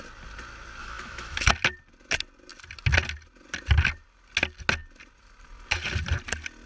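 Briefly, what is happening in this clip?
Dirt bike engine revving up and down in repeated swells as it is ridden over rough trail, with sharp knocks and rattles from the bumps throughout.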